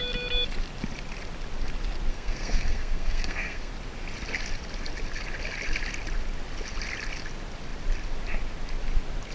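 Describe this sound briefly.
Irregular splashing and sloshing of seawater at the side of a kayak as a hooked blue shark is worked alongside, over a steady low wind rumble on the microphone.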